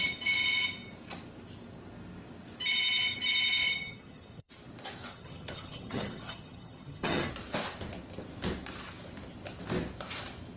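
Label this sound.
telephone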